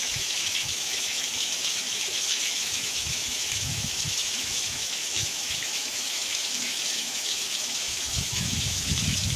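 Steady rain falling, an even hiss, with low rumbles on the microphone that come more often near the end.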